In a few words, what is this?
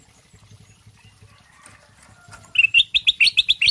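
bulbul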